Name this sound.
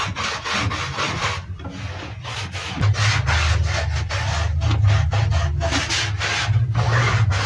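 cloth wiping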